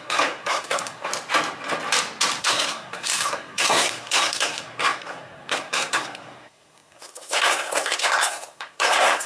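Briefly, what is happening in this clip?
Caramel-coated popcorn crackling and rustling on parchment paper as it is spread with a silicone spatula and broken apart by hand.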